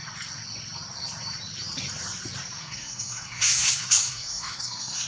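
Steady high-pitched drone of insects in the surrounding forest, with two short noisy bursts about three and a half seconds in.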